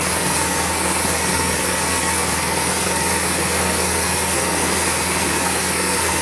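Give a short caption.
Film projector running: a steady mechanical whir with hiss and a constant hum, unchanging throughout.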